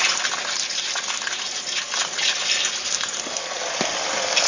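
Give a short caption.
Camplux portable propane on-demand water heater running water through its freshly Alumiweld-repaired coil for its first test under pressure.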